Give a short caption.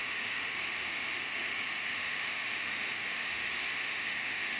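Boeing 737-300's CFM56-3 jet engines running at a steady setting: a constant rushing noise with a thin, high whine held on one pitch, neither rising nor falling.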